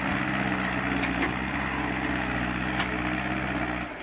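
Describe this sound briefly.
A wheeled tractor's engine running hard with a steady note while its wheels churn in snow.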